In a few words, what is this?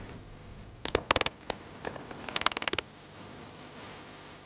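metal scraping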